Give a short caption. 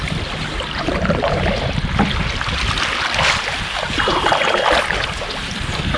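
Solo paddling of an Old Town Penobscot 164 canoe: paddle strokes splashing and dripping in the water.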